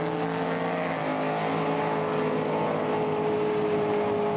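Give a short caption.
Drag-race car engines on a drag strip.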